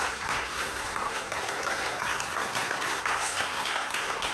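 Church congregation applauding: many hands clapping in a dense, steady patter.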